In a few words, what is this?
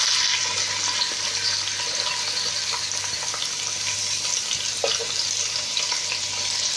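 frying onions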